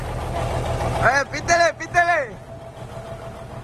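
Kenworth semi-truck's diesel engine idling as a low, steady rumble that drops away about a second in.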